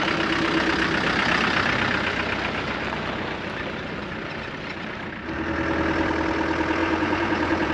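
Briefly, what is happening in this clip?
Land Rover Defender's turbo-diesel engine running as the vehicle drives a rocky dirt track, heard in several short takes that change abruptly. In the last take the engine grows steadily louder as the vehicle approaches.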